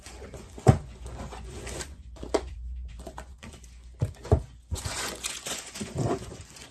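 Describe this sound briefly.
Packaging handled on a desk: crinkling and rustling, with a few sharp knocks as items are moved.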